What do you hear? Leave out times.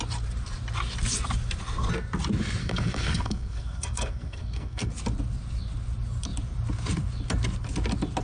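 Ratchet and socket on an extension working a bolt at the column gear shift linkage, giving many irregular metallic clicks and ticks.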